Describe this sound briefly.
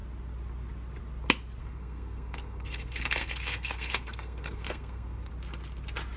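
Kitchen prep noises.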